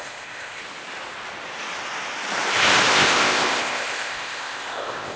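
Ocean surf: a steady hiss of sea, with one wave surging up about halfway through and then washing away.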